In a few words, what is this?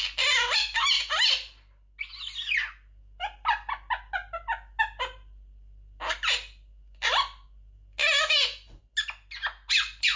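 parrot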